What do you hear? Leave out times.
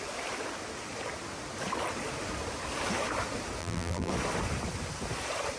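Small wind-driven waves lapping and washing up on a sandy lake shore.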